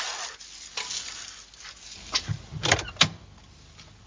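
A car door opening and someone getting into the driver's seat: a few sharp clicks and knocks between about two and a half and three seconds in, over a low rumble.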